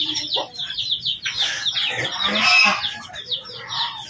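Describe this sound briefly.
Chickens clucking, with a dense run of high peeping from chicks, and scattered clatters and knocks of bowls being handled.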